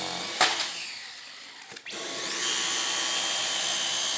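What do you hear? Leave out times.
Dyson V11 Animal cordless stick vacuum running with its motorised brush head, picking dog hair off a fabric dog bed.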